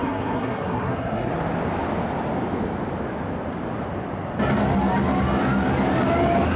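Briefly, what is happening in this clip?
City street traffic noise: a steady wash of passing cars, with engine tones rising and falling.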